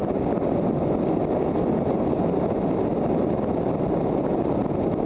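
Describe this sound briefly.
Loud, steady wind noise on a helmet camera's microphone from riding an electric motorcycle at road speed. It is an even rushing that covers any motor sound.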